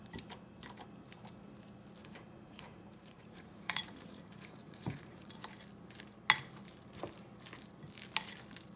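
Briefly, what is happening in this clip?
Metal fork mashing boiled potatoes in a glass bowl: irregular clinks and scrapes of the fork against the glass.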